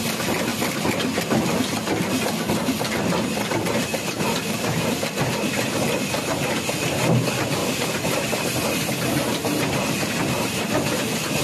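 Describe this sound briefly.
Old Ruston horizontal single-cylinder diesel engine running steadily, its big flywheel turning, with a fast, even mechanical clatter from the engine and its moving parts.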